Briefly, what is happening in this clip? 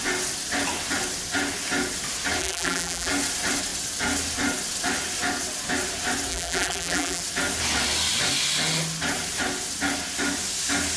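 American S160 steam locomotive standing in steam.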